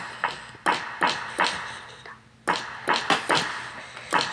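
A series of about a dozen sharp taps and clicks at uneven intervals.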